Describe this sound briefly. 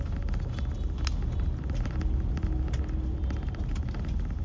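Road noise of a vehicle riding along an unpaved street.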